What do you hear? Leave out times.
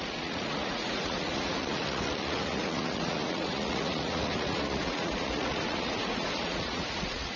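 Small sea waves breaking and washing up a beach.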